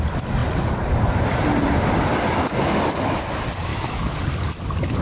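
Steady rushing noise of wind buffeting the microphone, with a few faint ticks near the end.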